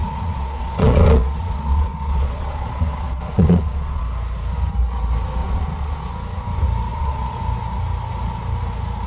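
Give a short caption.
Oreck Orbiter orbital floor machine running as it scrubs carpet.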